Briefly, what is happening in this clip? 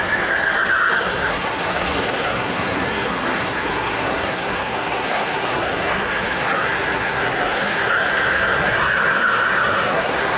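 Sodi RT8 rental karts lapping the circuit, their small engines revving up and down as they pass through the corners, over a steady drone of other karts around the track. The rising and falling engine whines come over and over, several of them close together.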